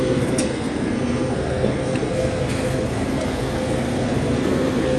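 Refrigerated glass-door display cooler's compressor and fans running: a steady low hum with a thin higher tone over it, and a few faint light ticks as bottles are handled on the wire shelf.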